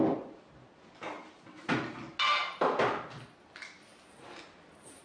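Dishes being handled: a series of knocks and clinks, the loudest about two and a half to three seconds in, one of them briefly ringing.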